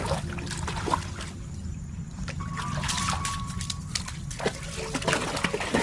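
A flat-coated retriever wading in a shallow creek, its legs splashing and sloshing the water several times, over the steady trickle of the running stream.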